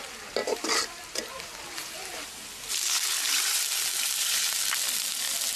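Sliced onions frying in oil in an iron wok, with scattered crackles and clicks. About two and a half seconds in, water hits the hot oil and sets off a loud, steady sizzle.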